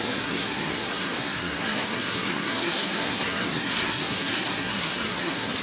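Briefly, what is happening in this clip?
Freight train of hopper wagons behind an FS E.652 electric locomotive rolling past at close range: a loud, steady rumble of steel wheels on rail.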